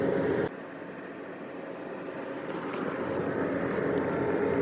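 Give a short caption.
Compressed-air paint spray gun hissing while a spray booth's ventilation runs with a steady hum.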